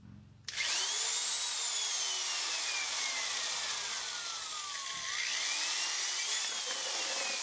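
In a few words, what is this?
electric drill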